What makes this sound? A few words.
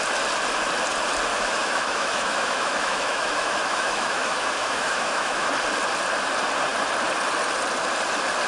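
stream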